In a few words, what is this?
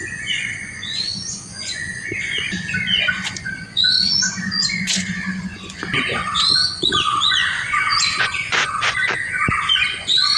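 birds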